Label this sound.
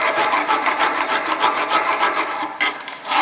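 file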